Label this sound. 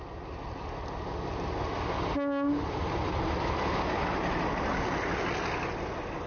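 locomotive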